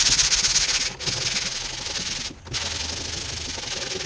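Hand-sanding fiberglass-reinforced body filler on a van roof, the sandpaper cupped in the hand with no sanding block: a steady scratchy hiss of back-and-forth strokes. It breaks off briefly about a second in and again for a moment about two and a half seconds in.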